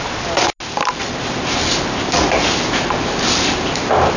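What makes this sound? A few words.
cat playing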